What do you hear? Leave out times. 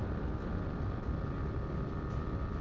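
Yamaha R15 V3's 155 cc single-cylinder engine held at high revs in sixth gear near top speed, around 135–139 km/h, as a loud, steady drone.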